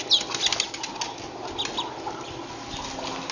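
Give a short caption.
A small bird flapping its wings in several short bursts of fluttering, over a steady hum.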